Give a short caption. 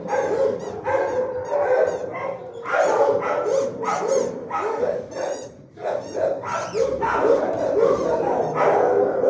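Shelter dogs barking and yipping in their kennels.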